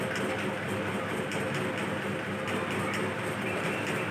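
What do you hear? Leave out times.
Steady background noise with a faint hum and scattered light clicks.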